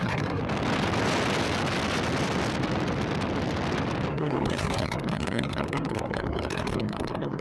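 Loud, steady rush of wind buffeting the microphone through the open window of a moving car, with the car's road noise beneath it.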